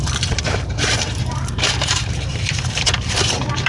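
Silver foil crinkling and rustling as hands wrap it and press it tight around a car's exhaust pipe, with a few sharp clicks, the loudest near the end. A steady low hum runs underneath.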